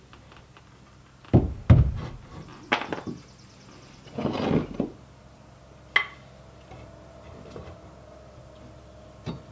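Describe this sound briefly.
A hammer striking wood: scattered knocks.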